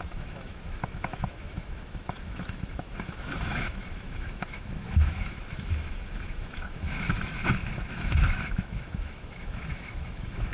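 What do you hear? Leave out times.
Footsteps crunching over rocky ground while clothing and pack gear rustle and brush close to the microphone, with scattered clicks and a few heavier thumps.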